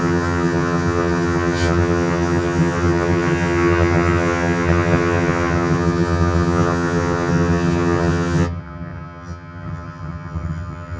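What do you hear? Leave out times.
JR Hokkaido diesel limited express train running, heard from on board: steady rumble and rush of wheels on rail.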